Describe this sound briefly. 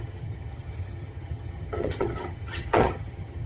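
A utensil knocking against a glass bowl of icing while icing is scooped out.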